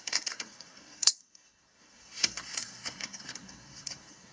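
Quick-release clips on a kayak canopy frame being handled and snapped shut, giving a run of small clicks with one sharp click about a second in. After a brief pause the clicking starts again.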